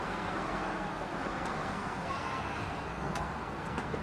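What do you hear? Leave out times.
Steady road traffic noise from passing cars, with a few faint light knocks.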